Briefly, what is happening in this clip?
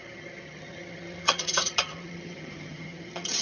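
Irregular metallic clinks and clanks, some in quick clusters, from steel parts being handled while the red steel work table is fitted to an electric log splitter. A steady low hum runs underneath.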